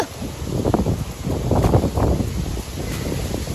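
Wind buffeting the microphone, a low rushing noise that swells and drops, with the leaves of a potted plant rustling as it is handled.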